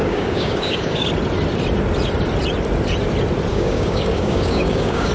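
Steady outdoor background noise with a low rumble, and faint short high chirps scattered through it.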